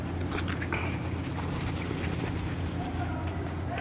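Steady low hum of background noise, with a few faint short sounds about half a second to a second in.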